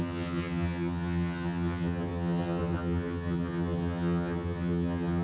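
Ford Tri-Motor's three radial engines and propellers running steadily in cruise flight, heard from inside the cabin. The drone has a rhythmic throb, as the engines beat slightly against each other.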